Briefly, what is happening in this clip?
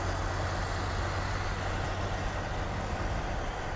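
Single-cylinder 150 cc motorcycle engine running steadily while riding, with wind and road noise rushing over the microphone.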